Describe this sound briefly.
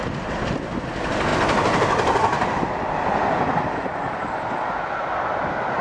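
Main-line steam locomotive passing with a train of coaches.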